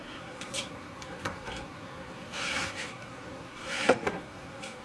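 A few light metallic clicks and clunks, with two short brushing swishes, as the tool post and compound of a South Bend 9-inch metal lathe are handled, over a faint steady hum.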